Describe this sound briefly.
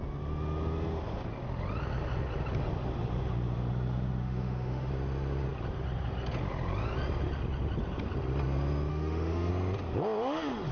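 Sport motorcycle engine accelerating hard through the gears, its pitch climbing and falling back at each shift, several times over.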